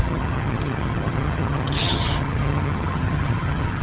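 Steady low rumble of wind on the microphone, with a short burst of hiss about two seconds in.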